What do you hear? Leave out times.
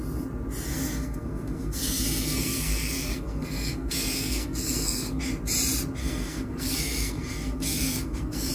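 A large chisel-tip Sharpie permanent marker drawn across sketchbook paper in a run of short and long strokes, each a dry, high scratching, with brief pauses between. A steady low hum lies underneath.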